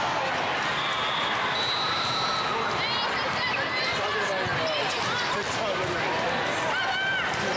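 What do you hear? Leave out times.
Din of a large indoor volleyball hall: volleyballs thudding on the courts amid steady overlapping chatter and players' shouts. A few brief high-pitched tones ring out now and then.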